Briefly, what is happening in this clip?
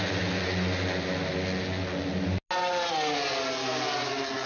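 MotoGP race motorcycles, 1000 cc four-cylinder engines, running at high revs as the pack passes at full speed.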